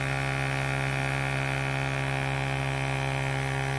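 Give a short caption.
Cordless portable tyre inflator's small motor-driven compressor running at full load as it pumps up a flat car tyre toward 36 psi, a loud steady buzzing hum with a hiss.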